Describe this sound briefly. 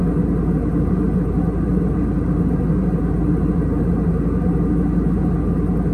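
Cabin noise of an Airbus A320 in flight on descent: a steady low drone of engines and airflow with an even hum, no changes.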